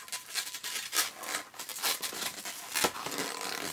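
Latex twisting balloons rubbing and scraping against each other and against the fingers as a strip of balloon is wrapped around a twist and tied, in a run of short scrapes with one sharp snap about three seconds in.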